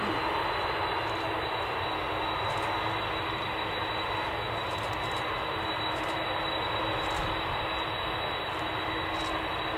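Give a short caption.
Boeing 747-400's four jet engines running at taxi power as the jumbo taxis, a loud steady rush with a constant low hum and a constant high whine.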